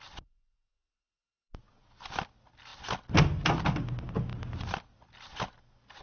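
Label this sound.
knocks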